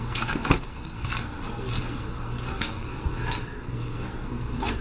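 English bulldog chewing food and smacking its lips, a string of irregular mouth clicks.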